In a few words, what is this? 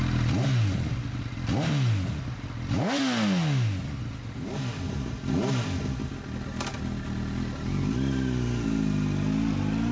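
motorcycle exhaust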